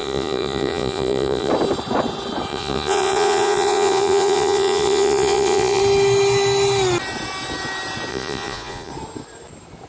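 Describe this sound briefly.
Handheld electric air pump inflating an air mattress.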